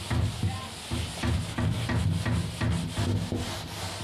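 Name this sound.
whiteboard eraser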